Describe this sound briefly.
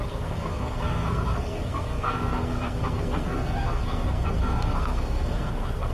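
Wetland bird calls.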